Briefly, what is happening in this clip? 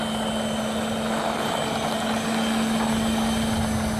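Electric ducted-fan motor of a radio-controlled F-16 model jet running at low power, a steady-pitched whine that grows louder as the jet taxis closer.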